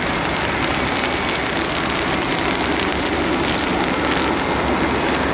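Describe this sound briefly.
Steady, even rushing hiss with a faint high whine running through it: jet engine noise around a Boeing 747-400 during pushback on a wet apron.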